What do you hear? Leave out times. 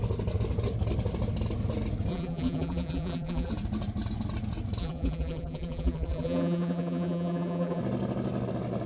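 Loud drag-race car engine running hard at the strip, revs rising and falling.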